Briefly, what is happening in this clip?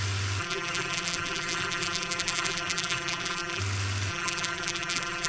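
Coconut milk sizzling and bubbling in a wok as it cooks down, far enough reduced that its oil is separating and the curds for latik are forming.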